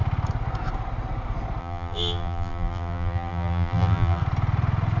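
Yamaha R15 V3's single-cylinder engine running steadily at low speed in second gear, with a brief horn toot about one and a half seconds in.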